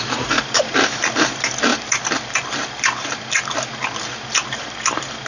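A person crunching and chewing a thin, crisp fried hanchi (squid) snack, with short sharp crunches about three times a second.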